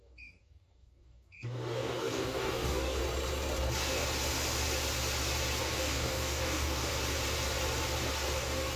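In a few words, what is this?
water pump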